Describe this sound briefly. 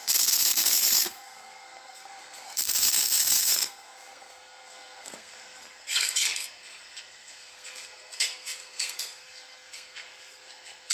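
Stick (arc) welding of steel.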